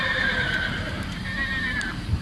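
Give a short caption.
A horse whinnying.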